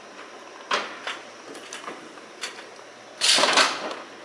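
Scattered clicks and knocks of cable connectors and mounting hardware being handled and unplugged, with a louder, half-second rattle about three and a half seconds in.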